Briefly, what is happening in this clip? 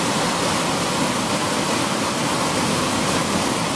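Whitewater of a river cascade pouring and churning through a narrow rock channel: a loud, steady rush of water with no change.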